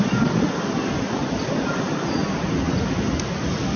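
Boeing 787-10's jet engines at low taxi power giving a steady, even rush and rumble, mixed with wind on the microphone.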